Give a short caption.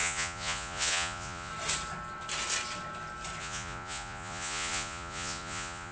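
Scattered handling noises: a few short, sharp rustles and knocks.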